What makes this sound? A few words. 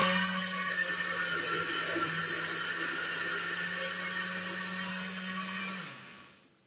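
blender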